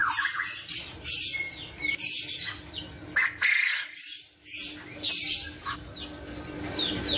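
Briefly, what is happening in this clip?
Male quail calling over and over, mixed with the chirping of other small birds, with a few short lulls. A steady low hum runs underneath.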